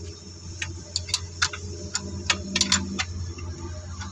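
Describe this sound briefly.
Ratchet wrench clicking in short, irregular runs as the alternator mounting bolts are turned, over a steady low hum.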